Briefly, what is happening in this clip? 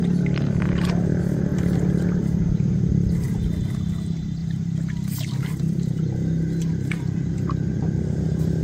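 A steady low engine hum.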